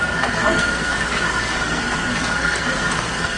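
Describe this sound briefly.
Steady mechanical hum of kitchen machinery.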